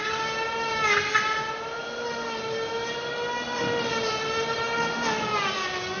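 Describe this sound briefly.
Electric hand planer whining as it cuts along a Korean red pine slab, its motor pitch dropping each time the blades bite on a pass and rising again as it eases off.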